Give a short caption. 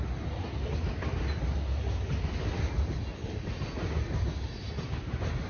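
Freight train of covered hopper cars rolling past on steel rails: a steady heavy rumble with the clack of wheels over rail joints.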